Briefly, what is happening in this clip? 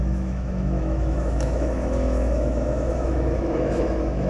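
New Holland wheel loader's diesel engine running under load as the loader manoeuvres over rough ground.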